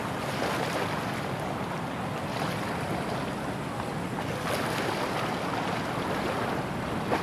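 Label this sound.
lapping water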